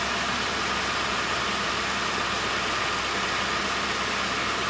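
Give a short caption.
Ford 4.6L V8 engine idling steadily shortly after a cold start, its fast idle settling down.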